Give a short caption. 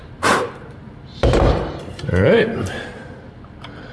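Cordless drill with a quarter-inch bit boring slowly through the wooden end of a pencil box.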